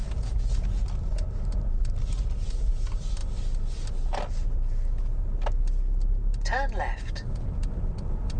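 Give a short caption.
Steady low rumble of a car being driven slowly, heard from inside the cabin, with a few short bursts of voice over it.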